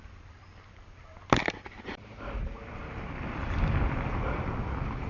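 A car approaching on a dirt road, its engine and tyre noise growing steadily louder from about two and a half seconds in. A single sharp click about one and a half seconds in.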